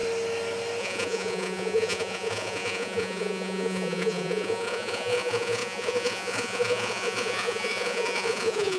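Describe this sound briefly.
Bissell Helix upright vacuum cleaner running on carpet with a steady high motor whine that shifts slightly in pitch as it is pushed along.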